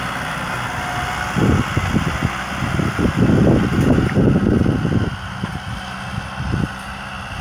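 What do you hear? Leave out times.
Kubota M6040SU tractor's four-cylinder diesel engine running steadily while pulling a disc plough through dry ground.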